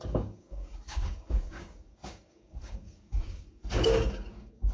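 Kitchen clatter: an irregular string of knocks and clinks as cookware and utensils are handled and put away, with the loudest clatter about three-quarters of the way through.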